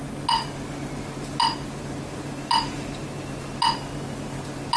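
Short, sharp ringing ticks repeating at an even pace of about one a second, five in all, over a faint steady hum.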